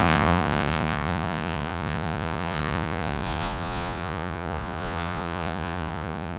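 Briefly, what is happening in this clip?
Tracked infantry fighting vehicle running, its engine droning and its tracks clattering, growing steadily fainter as it drives off.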